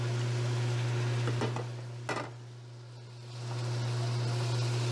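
Marinated chicken pieces sizzling in a hot stainless steel pan as they are turned with metal tongs, which click against the pan twice around the middle. The sizzle drops briefly just after the second click, then comes back louder. A steady low hum runs underneath.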